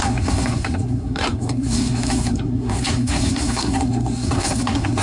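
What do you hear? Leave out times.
A paper instruction sheet being unfolded and handled: light, irregular crinkling and rustling with small scattered clicks, over a steady low hum.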